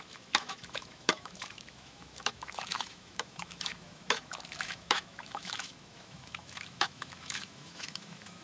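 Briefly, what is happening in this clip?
Water sloshing and splashing in a large aluminium wok as a metal ladle scoops and pours water over a snake lying in it.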